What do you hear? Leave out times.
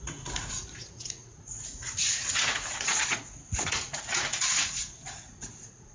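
Polystyrene foam packaging and a plastic bag rustling and scraping in irregular bursts, with a few sharper clicks, as a laptop LCD panel is unpacked from them.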